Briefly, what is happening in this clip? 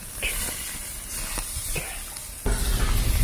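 Burger patties sizzling on a portable gas grill.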